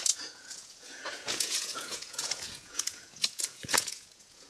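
Branches, twigs and dry leaves rustling and crackling as a person pushes through dense brush on foot, with a few sharp twig snaps, the loudest about four seconds in.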